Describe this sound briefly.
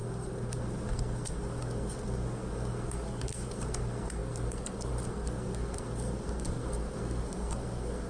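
Lock pick and tension wrench working the pin tumblers of an oiled brass padlock: scattered light metallic clicks and scrapes over a steady low hum and handling rumble.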